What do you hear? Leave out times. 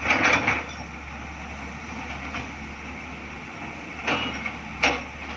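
Two crawler excavators, a JCB and a Tata Hitachi, digging: a steady diesel engine hum with sharp, irregular metallic clanks and knocks from the working buckets and booms.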